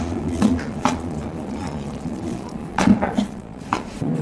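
Metal spoon stirring semolina and flour with hot water in a ceramic bowl: a steady scraping broken by several sharp clinks of the spoon against the bowl, the loudest a little past halfway.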